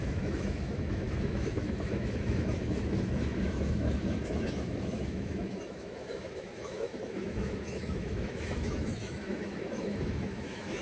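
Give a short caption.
Freight train's tank cars and covered hopper cars rolling past at a grade crossing: loud, continuous rumble of steel wheels on the rails with irregular clanks and clatter.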